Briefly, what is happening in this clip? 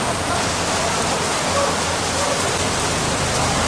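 Rain falling steadily, a constant even hiss.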